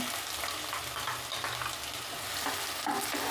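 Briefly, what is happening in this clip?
Chopped onions sizzling as they drop into hot oil in a non-stick wok, with a spatula scraping and stirring them through the oil.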